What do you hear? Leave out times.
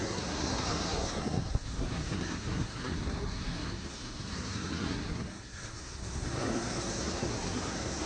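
Wind rushing over the microphone of a pole-mounted action camera, mixed with a snowboard sliding and scraping over snow.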